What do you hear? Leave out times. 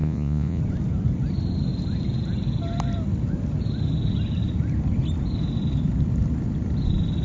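Outdoor field ambience: a steady low rumbling noise with a constant thin high whine over it. Short high chirps from birds come and go throughout.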